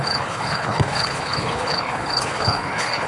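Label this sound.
football kick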